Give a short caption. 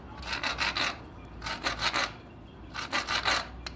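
Plastic pipe end being scraped back and forth against a rough plastered wall to strip the paint off, so the joint won't leak.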